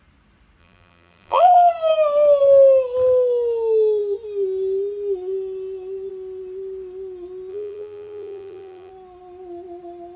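A man howls once, a long drawn-out howl of excitement. It starts suddenly about one and a half seconds in, jumps up in pitch, then slides slowly down and holds a low steady note for about nine seconds. Near the end it breaks into a rougher sound.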